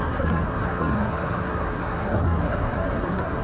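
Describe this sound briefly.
Car driving on the road, heard through a dashcam inside the cabin.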